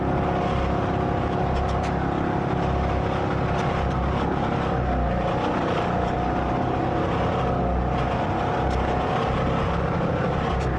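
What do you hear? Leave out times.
Twin engines of a fiberglass outrigger boat running steadily under way, one even pitch held throughout, mixed with the rush of spray and wind.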